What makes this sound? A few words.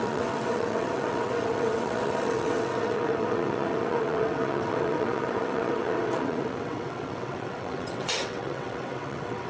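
metal lathe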